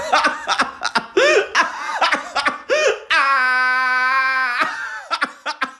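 A man laughing loudly in short 'ha' bursts, then holding one long steady 'aaah' for about a second and a half, then a few more short laughs. It is an exaggerated laugh acting out an accidentally typed 'Hahaahaaaaaaaaaah'.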